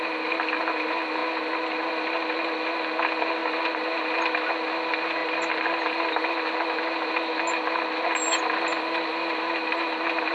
Mine 7 is the only active mine in Longyearbyen and provides the town with coal. The recordings are from in the mine. The noise level inside is immense and I recorded by using contact mics on the different infrastructure connected to the machinery. The field recording is a part of The Cold Coast Archive.